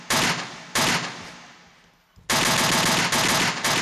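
A run of loud bangs, each followed by a long ringing decay: two in the first second, then after a pause a quicker cluster of three close together.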